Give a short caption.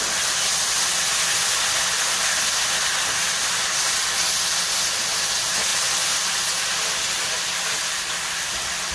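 Water hitting a hot pan of fried onions and browned flour, sizzling and hissing steadily as a wooden spoon stirs it into gravy, the sizzle slowly dying down.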